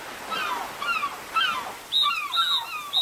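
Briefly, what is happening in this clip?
Birds chirping in short falling calls.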